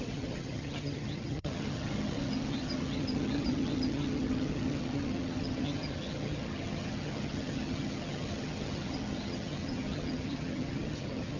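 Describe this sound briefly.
Steady low rumble of traffic with a constant engine-like hum, and a few runs of faint, short high chirps.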